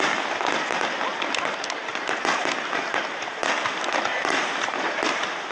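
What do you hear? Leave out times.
Aerial fireworks shells bursting in a display: many sharp bangs in quick, irregular succession over a steady noisy wash.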